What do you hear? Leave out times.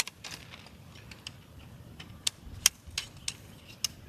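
Camping gear being handled during camp setup: rustling and crinkling with many sharp clicks and clinks.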